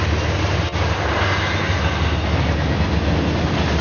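Freight train of autorack cars rolling past, with a steady low rumble and the noise of steel wheels on rail; the sound breaks off briefly about a second in.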